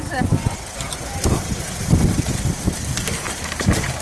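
Outdoor sound of a group of cyclists gathering with their bicycles: scattered voices over a low rumbling street background, with irregular knocks and clicks.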